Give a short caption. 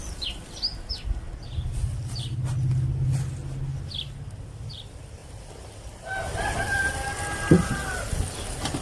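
Food sizzling in a cast-iron kazan as shredded cabbage is tipped in from a tray.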